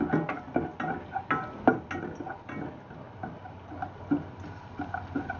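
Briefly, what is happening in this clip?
A slotted spoon stirring chopped onion around a white-lined nonstick frying pan, making a run of irregular taps and scrapes against the pan.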